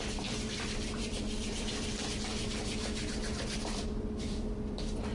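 Hands rubbing briskly together, a fast run of scratchy swishing strokes that stops about four seconds in.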